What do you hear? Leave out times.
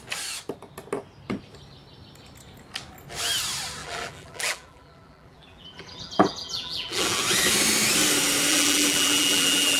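Cordless drill boring pilot holes into wood: two long steady runs and several short bursts of the motor whine.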